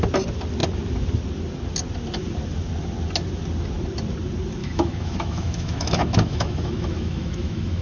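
Scattered small metal clicks and clinks as the aluminium parts, rod and screws of a laminate floor cutter are handled and fitted together, several in quick succession about six seconds in, over a steady low rumble.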